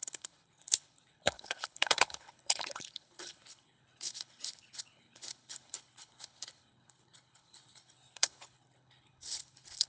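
Tilapia being scaled with a scissor blade on a wet wooden board: a run of sharp, irregular scrapes and clicks as scales are rasped off. They are busiest about one and a half seconds in, then come in scattered strokes.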